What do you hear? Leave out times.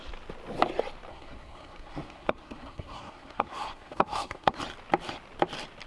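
Kitchen knife slicing bell pepper into strips on a plastic cutting board.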